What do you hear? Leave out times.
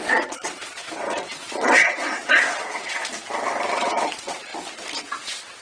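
American Staffordshire terrier puppies whimpering and yelping over constant crackling of the newspaper bedding as they crawl about.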